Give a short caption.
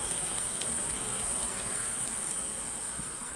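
Field ambience of insects droning steadily on a high pitch.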